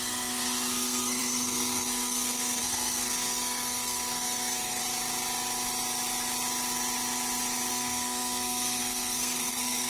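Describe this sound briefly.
Hydraulic power unit of a plate flipping machine running while its arms tilt upward: the electric motor and hydraulic pump make a steady hum and whine.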